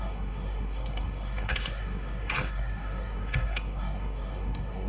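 Computer keyboard keys clicking: a handful of isolated presses, the loudest about two and a half seconds in, over a faint steady electrical hum.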